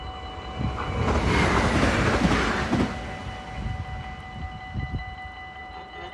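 Level-crossing warning bell ringing steadily. About one and a half seconds in, a train passes at speed, a loud swell of rushing noise that lasts about two seconds and then fades.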